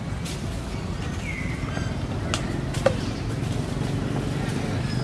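Outdoor background ambience: a steady low hum, a brief high chirp about one and a half seconds in, and two sharp clicks a little past the middle.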